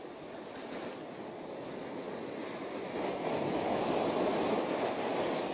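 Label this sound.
surf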